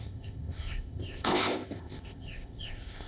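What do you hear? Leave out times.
A steel shovel scoops and scrapes through a soil mix of rice husk, charcoal and cow manure piled on corrugated metal sheeting.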